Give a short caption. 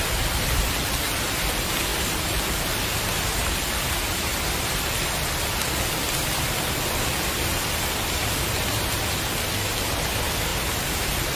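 Steady heavy rain, an even hiss of falling drops.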